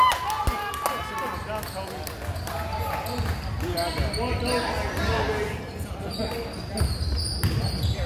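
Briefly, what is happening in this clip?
A basketball dribbled on a hardwood gym floor, a run of repeated bounces echoing in the hall.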